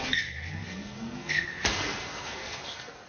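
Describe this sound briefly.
A car crash recorded on a dashcam.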